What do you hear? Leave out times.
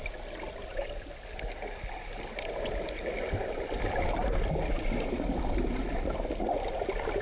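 Muffled underwater water noise picked up through a camera's waterproof housing: gurgling and sloshing over a low rumble.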